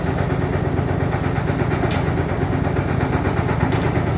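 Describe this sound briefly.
Diesel engine of a self-loading concrete mixer running with a steady pulsing beat as the machine backs slowly down loading ramps.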